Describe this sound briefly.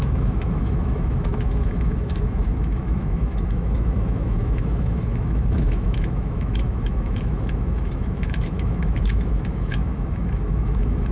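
Car driving along at speed, a steady low rumble of engine and tyre noise heard from inside the cabin.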